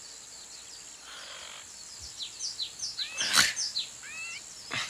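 Jungle ambience of birds chirping: many short, high calls repeated throughout, with a few curved, sliding calls past the middle, over a faint steady high tone.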